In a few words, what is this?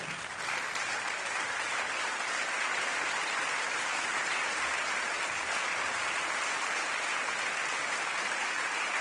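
audience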